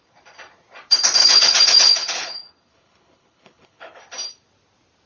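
African grey parrot calling: a few soft clicks, then about a second and a half of loud rapid rattling trill with a high whistle running through it, and two short chirps near the end.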